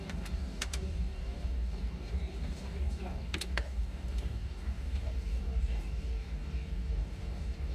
Greater London, Vereinigtes Königreich - London - Inside the call box vis-à-vis St. Pancras after the 'In the Field' symposium
London - Inside the call box vis-à-vis St. Pancras after the 'In the Field' symposium.
'In the Field' - a symposium 'exploring the art and craft of field recording' - ended only a few minutes before. Presenters included Ximena Alarcón, Angus Carlyle, Des Coulam, Peter Cusack, Simon Elliott, Felicity Ford, Zoe Irvine, Christina Kubisch, Udo Noll – Radio Aporee, Cheryl Tipp, David Vélez, Chris Watson, and Mark Peter Wright.
[I used a Hi-MD-recorder Sony MZ-NH900 with external microphone Beyerdynamic MCE 82].
UK, 16 February 2013